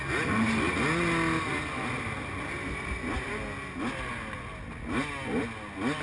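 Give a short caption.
Several dirt bike engines revving at once, their pitches rising and falling over one another.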